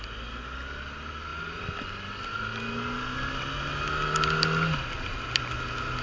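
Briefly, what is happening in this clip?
Motorcycle engine idling quietly.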